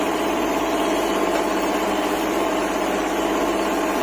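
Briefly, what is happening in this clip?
A steady background hum made of several pitched tones, holding an even level throughout.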